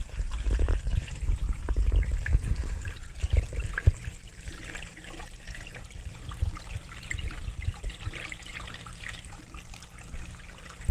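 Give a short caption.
Water trickling steadily into a koi pond, over a low hum.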